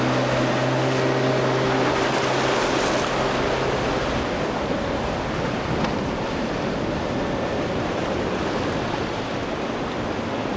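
Single Suzuki 140 hp outboard motor running at speed, a steady hum that fades out about halfway through as the boat pulls away, over a continuous rush of wake and surf.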